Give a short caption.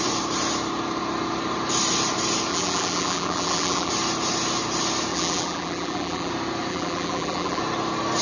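Compressed-air paint spray gun hissing as it sprays paint, with a few short breaks where the trigger is let off, over a steady machine hum.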